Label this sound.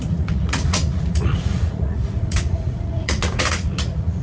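clicks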